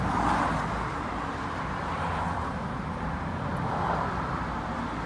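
Road traffic passing outside the parked car: a rushing noise that swells and fades about three times, over a low rumble.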